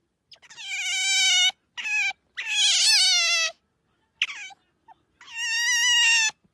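Otter making high, cat-like meowing calls: three drawn-out wavering calls of about a second each, slightly falling in pitch, with shorter calls between them.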